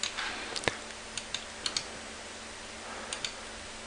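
Computer mouse button clicks: a handful of short, sharp clicks, the loudest about a second in, over a faint steady hiss.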